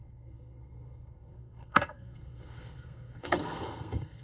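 A small ceramic bowl set down on a countertop with one sharp clink about two seconds in, followed by softer knocks and rustling of kitchen handling over a low steady hum.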